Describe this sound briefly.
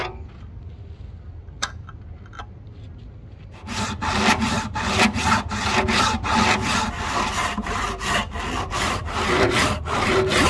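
Hand saw cutting through a rosewood blank clamped in a vise: quick back-and-forth rasping strokes in three runs, with short pauses between them.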